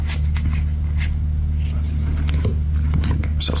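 Trading cards being handled and flipped from one hand's stack to the other: faint, scattered clicks and slides of card stock, over a steady low hum.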